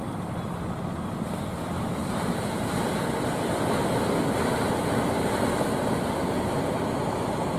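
Surf washing on the shore with wind on the microphone, swelling from about one and a half seconds in. The low engine hum of an outrigger fishing boat is faintly heard under it at the start.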